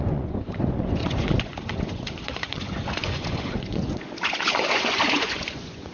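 A hooked trout splashing at the surface as it is played in on a fly rod, with wind buffeting the microphone for the first four seconds. The loudest splashing comes about five seconds in, as the fish is brought to the landing net.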